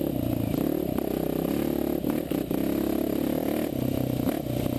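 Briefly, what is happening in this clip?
Trail motorcycle engine running steadily under load as the bike rides a rough single track, the note wavering with the throttle.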